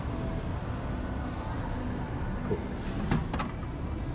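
Pokémon Center card vending machine working through a purchase, a steady running noise while it moves the order to the pickup hatch. Two sharp clicks come about three seconds in.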